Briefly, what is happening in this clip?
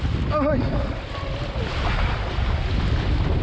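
Wind buffeting the microphone and water rushing and splashing under a windsurf board sailing fast across choppy water, a steady, heavy rumble and hiss.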